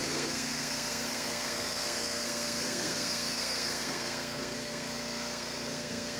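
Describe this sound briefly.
Pressure washer running steadily, its jet hissing as it sprays concrete steps and pavement clear of leaves and sand, over the constant hum of the machine.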